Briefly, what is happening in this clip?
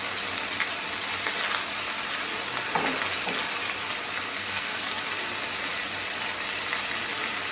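Beaten egg frying on a low flame in a nonstick pan beside chicken pieces: a steady, quiet sizzle, with a few light scrapes and taps as a silicone spatula breaks the setting egg into small pieces.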